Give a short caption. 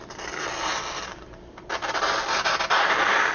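A sharp plain-edge steel knife blade slicing through a hand-held sheet of printer paper in a sharpness test: a brief stroke.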